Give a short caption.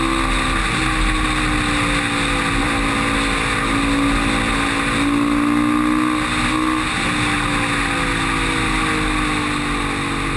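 ATV engine running at road speed, its pitch rising and dipping several times with the throttle.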